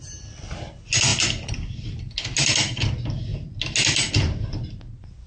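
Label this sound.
ratchet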